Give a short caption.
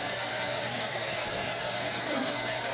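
Hand-held hair dryer running steadily on a golden retriever puppy's fur.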